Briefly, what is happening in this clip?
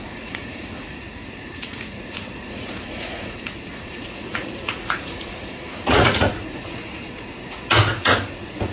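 Soup broth with bacon and vegetables heating in a deep pan on a gas burner, coming up to a simmer: scattered small ticks and pops.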